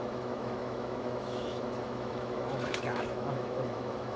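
Kitchen range hood fan running with a steady hum.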